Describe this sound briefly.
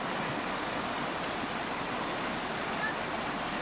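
Shallow mountain river rushing steadily over stones and rapids.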